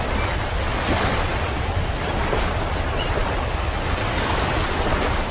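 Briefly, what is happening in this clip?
Ocean surf on a beach.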